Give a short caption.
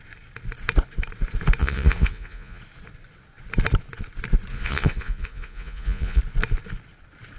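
Giant mountain bike riding fast down a dirt trail: tyres rumbling over the ground with frequent sharp knocks and rattles as the bike hits bumps.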